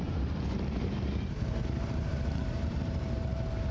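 Motorcycle engines running as bikes ride slowly past, a steady low rumble. A thin, steady high note joins about halfway through.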